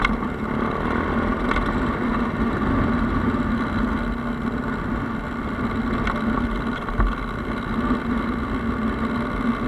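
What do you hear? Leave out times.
Yamaha Ténéré motorcycle engine running at a fairly steady speed on an off-road track, with a few short sharp clicks.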